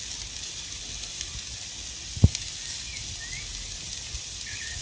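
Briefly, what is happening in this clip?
Meat skewers sizzling in a wire grill basket over charcoal embers: a steady hiss with scattered sharp crackles and pops.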